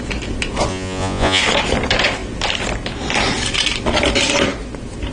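Small plastic Lego pieces clicking and rattling as they are handled, pressed onto a build and shuffled across a tabletop, in quick clusters of clicks.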